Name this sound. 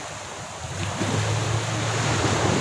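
waves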